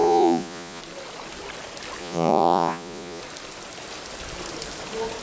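Heavy rain pattering on the surface of an outdoor swimming pool, a steady hiss heard at water level. A man's long yelps at the cold rain cut in at the start, and once more, briefly, about two and a half seconds in.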